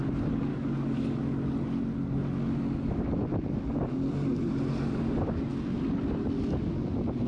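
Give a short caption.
Jet ski engine running steadily, with wind buffeting the microphone.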